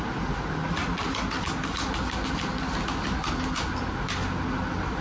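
Tarot cards being handled and drawn from a hand-held deck, then laid on the table: a quick run of light clicks and snaps from about half a second in until near the end.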